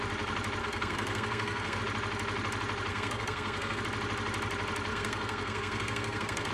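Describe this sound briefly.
Honda CBR125R's single-cylinder four-stroke engine idling steadily, heard up close at the cylinder head, while its spark plug lead arcs at the plug cap. The owner takes this leaking spark as the cause of the engine's abnormal rattling, ticking noise.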